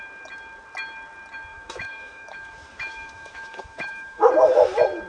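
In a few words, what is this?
crossing bell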